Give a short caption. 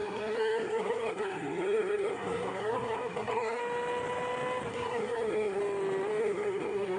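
Yamaha R6 600cc inline-four race bike engine at racing speed, climbing in pitch as it accelerates and falling away under braking, with small steps in pitch at the gear changes.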